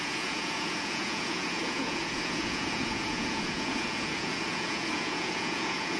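Large sawmill band saw running steadily, its blade and drive making a loud, even machine noise.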